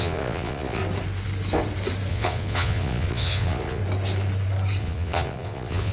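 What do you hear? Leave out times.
Fried rice sizzling in a wok while a metal spoon stirs and turns it.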